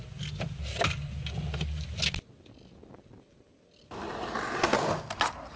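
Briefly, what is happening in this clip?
Skateboard wheels rolling on concrete, with several sharp clacks of the board popping and landing on the ramps.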